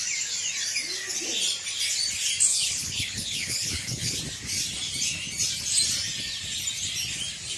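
Many caged songbirds chirping and singing over one another, a dense, continuous chorus of short high chirps and warbles.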